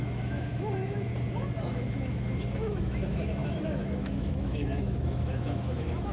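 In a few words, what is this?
machine hum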